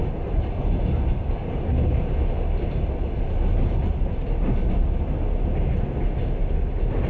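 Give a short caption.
Passenger train moving along the line, a steady noise of wheels running on the rails heard from on board the carriage.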